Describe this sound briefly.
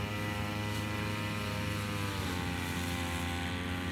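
Two-stroke backpack brush cutter engines running at cutting speed, the pitch wavering up and down.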